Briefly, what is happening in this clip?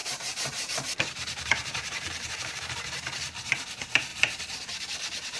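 Stiff nylon scrub brush scrubbing the soapy plastic case parts of an IBM Model M keyboard: a continuous, rapid, scratchy rubbing of bristles on wet plastic.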